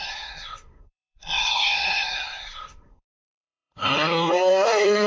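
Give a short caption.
A string of different animal calls: six short, evenly spaced quack-like bird calls.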